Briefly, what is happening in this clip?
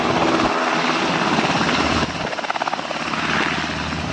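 UH-60 Black Hawk helicopter running close by low over the ground, its twin turbine engines and main rotor making a loud, dense rush with a steady rotor beat.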